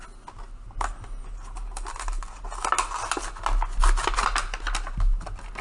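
Plastic blister and cardboard backing card of a small toy-car package being pulled open by hand: a dense run of crackles and clicks that starts about half a second in and is busiest in the middle.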